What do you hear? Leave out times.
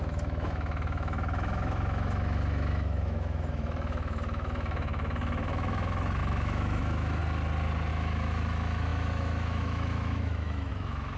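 Yanmar mini dump carrier's diesel engine running as the carrier is driven.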